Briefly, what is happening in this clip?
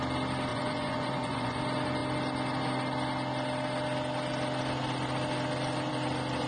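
Mobile crane's engine running steadily at a constant pitch while it holds a lifted load.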